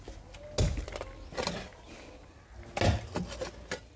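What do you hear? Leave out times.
A phawda, an Indian digging hoe, chopping into the earth.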